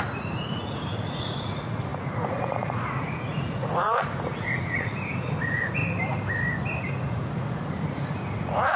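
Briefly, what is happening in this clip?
Wild birds singing and calling: high, falling trilled songs recur now and then, over a low steady hum.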